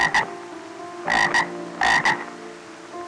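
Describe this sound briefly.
An animal giving short, repeated calls, mostly in pairs, about a dozen in all, over steady background tones.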